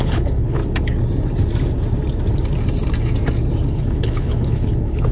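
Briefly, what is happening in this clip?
People chewing and eating, with scattered small clicks and scrapes, over a steady low rumble.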